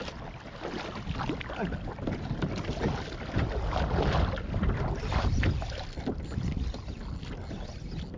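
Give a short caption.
Water splashing and lapping against a plastic sit-on-top kayak on the sea.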